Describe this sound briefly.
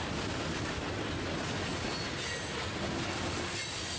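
Freight train cars rolling past at close range.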